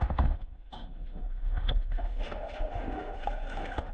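Lake water splashing and sloshing close to the microphone, with a few sharp knocks and a heavy thump in the first half second and a busier, uneven splashing later on.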